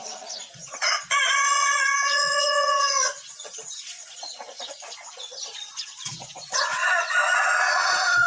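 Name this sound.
rooster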